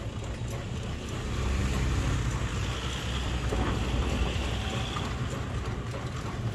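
Horse-drawn kalesa rolling along a paved road: a steady rumbling noise of the moving carriage, deepest in the low end.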